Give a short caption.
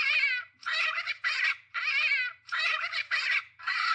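Cape hare calling.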